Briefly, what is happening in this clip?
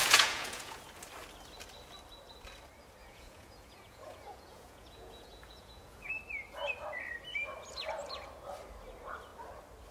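A tree crashing down.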